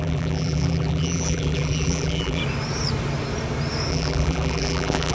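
A small bird chirping repeatedly, short arched chirps about twice a second, over a faint steady low hum. Two sharp clicks come close together about five seconds in.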